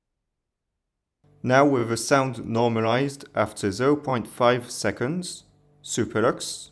Sound effects > Other
I just got some Rode NT5-o capsules to record impulse reponses. Here I'm comparing the NT5-O to my previous omni microphone, the Superlux ECM-999 measurement microphone. I had found the Superlux to be too noisy, to adequately hear the reverb of a place until the end. I'm exaggerating there to normalise the sounds after 0.5s, but you can hear the NT5 can clearly recover some reverb while the Supelux is lost in noise. Gear Tascam FR-AV2 Rode NT5 with NT45-o capsule, superlux ecm-999. Both had a foam wind-cover on. Balloon popped 1m under the microphones. Commentary on a Mac book air m2 microphone. Indoors in a 490cm L x 300 W x 270cm H room.